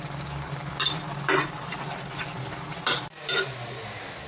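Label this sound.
cooking utensils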